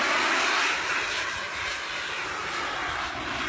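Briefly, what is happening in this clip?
Jet-powered hoverboard's small turbine engines running at full thrust in flight: a loud, steady jet roar.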